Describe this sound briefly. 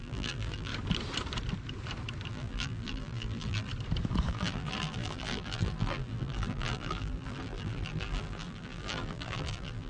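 Golf trolley rolling over bumpy grass: a steady rumble from the wheels with continual rattling and clicking of the clubs and trolley frame.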